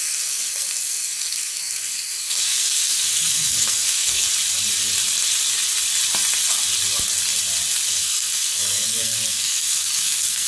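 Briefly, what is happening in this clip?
Marinated chicken drumsticks sizzling on a hot ridged grill pan.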